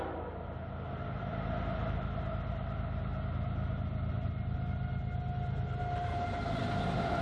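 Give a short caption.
BNSF diesel-electric freight locomotives passing with a long air-horn chord over the engines' drone.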